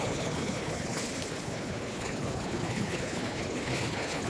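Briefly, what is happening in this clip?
Sea water washing and sloshing steadily, with wind buffeting the microphone.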